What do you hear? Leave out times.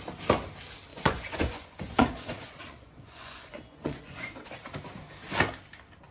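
Cardboard boxes being handled and turned over by hand.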